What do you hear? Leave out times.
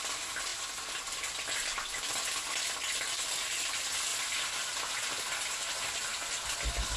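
Whole perch frying in hot oil in a stainless steel pan: a steady sizzle with scattered crackling pops.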